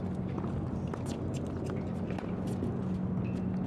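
Tennis balls being struck by rackets and bouncing on a hard court: scattered sharp pops, the loudest about halfway through, over a steady low hum.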